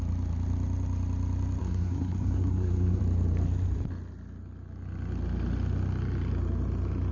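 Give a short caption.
Outboard motor idling steadily with its cowling off, cooled from a garden hose.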